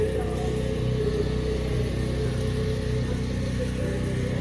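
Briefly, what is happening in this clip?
A vehicle engine running steadily.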